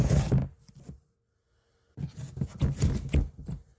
Sound effects > Objects / House appliances
An ice cream container lid opening and closing.